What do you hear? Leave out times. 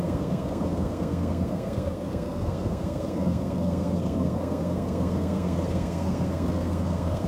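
Kubota DC-105X rice combine harvester's diesel engine running steadily under load as the machine cuts and threshes standing rice, a constant low drone.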